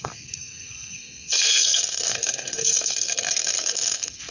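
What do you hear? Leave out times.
Liquid poured into a stainless-steel cooking pot.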